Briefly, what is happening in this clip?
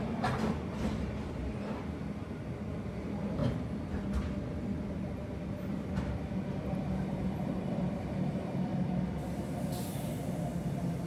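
Container wagons of a freight train rolling past on the track.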